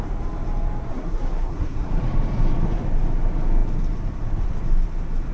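Steady low rumble of engine and road noise heard from inside a moving bus.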